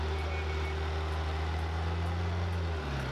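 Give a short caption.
Air-cooled flat-six of a Singer-modified Porsche 911 running with a steady low note, its pitch rising and dropping briefly a few times.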